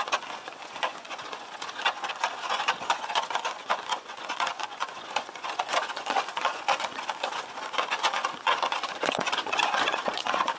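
Wooden oxcart rolling along a dirt track, its frame and wheels giving a run of irregular clicks, creaks and knocks, with a louder burst of knocks about three-quarters of the way through.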